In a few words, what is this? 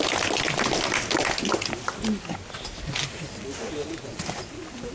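applause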